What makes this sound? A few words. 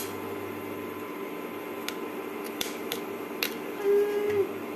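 popcorn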